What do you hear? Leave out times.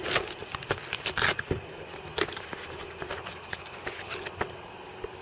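Handling noise.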